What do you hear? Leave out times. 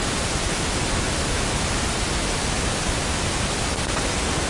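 Steady hiss of recording background noise.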